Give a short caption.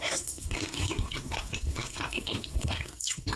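Close-miked eating of creamy alfredo pasta: wet chewing and slurping of sauce-coated noodles, with a constant stream of sticky clicks and smacks.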